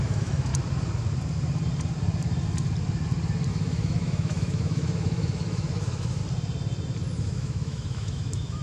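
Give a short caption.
A steady low rumble, with faint crinkling and crackling of a plastic bag being handled by a macaque.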